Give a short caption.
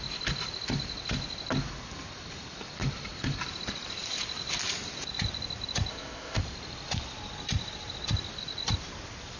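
A wooden stick ramming loose earth around the base of a wooden post, packing the soil so the post stands firm.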